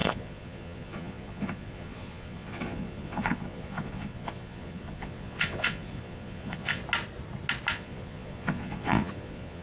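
Sharp little plastic clicks, several coming in quick pairs, as the switch on a 1:24 scale model police car is pressed to work its lights.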